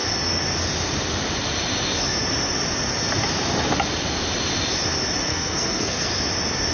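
Cicadas buzzing in a high-pitched drone that swells and fades in long waves. A single faint click comes about three and a half seconds in.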